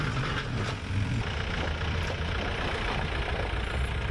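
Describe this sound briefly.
Wood-Mizer LT35 portable sawmill running, its band blade sawing through a log, in several edited stretches.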